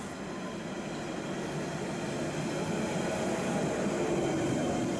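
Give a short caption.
London Underground 1992 tube stock train running into the platform and slowing.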